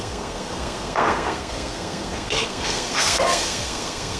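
Perforated metal spatula stirring and scraping against a wok of shrimp simmering in sauce, over a steady sizzle. There are three louder scrapes: about a second in, at about two and a half seconds, and just after three seconds, the last with a brief metallic ring.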